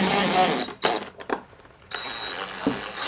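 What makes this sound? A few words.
electric screwdriver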